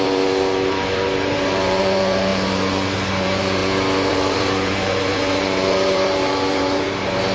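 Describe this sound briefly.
A motor running at a steady speed: a constant pitched drone with many overtones.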